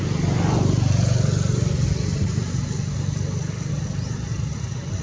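A motor vehicle's engine rumbling, swelling about half a second in and then slowly fading.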